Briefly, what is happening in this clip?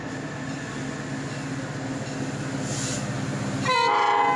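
Metra diesel locomotive approaching, its low engine rumble growing steadily louder.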